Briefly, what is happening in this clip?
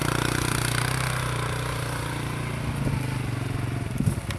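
Kymco MXU ATV engine running as the quad ploughs through deep snow.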